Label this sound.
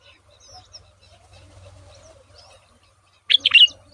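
bulbul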